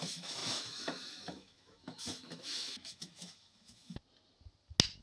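Cardboard parcel boxes being lifted from a cupboard and carried, rustling and scraping against each other, with scattered small knocks. One sharp click sounds about four and a half seconds in.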